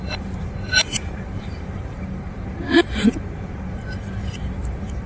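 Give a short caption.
Eating sounds: a metal fork clinking and scraping in a ceramic bowl of sauced noodles, with mouth sounds, as a handful of short sharp clicks.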